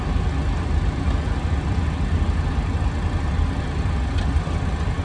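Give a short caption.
Boeing Business Jet (737) on the ground during engine start, heard from the cockpit: a steady low rumble with a constant hum, and a few faint clicks.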